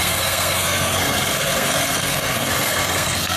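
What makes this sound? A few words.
electric chainsaw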